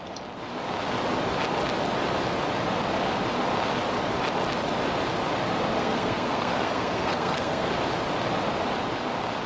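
Steady hiss of background noise that steps up in level about a second in and then holds, with a few faint clicks.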